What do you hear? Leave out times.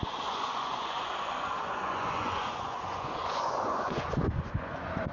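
Road traffic on a dual carriageway: tyre and engine noise growing as an articulated lorry approaches.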